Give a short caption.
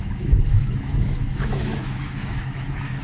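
Suzuki 200 outboard engine running steadily, a constant low hum under wind and sea noise.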